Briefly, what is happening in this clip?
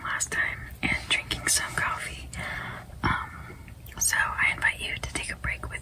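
A woman whispering close to the microphone, with a few sharp clicks scattered through it.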